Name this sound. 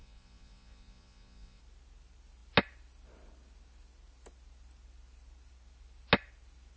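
game sound effect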